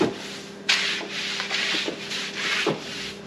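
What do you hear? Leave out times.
A string mop swished back and forth across a hard painted floor.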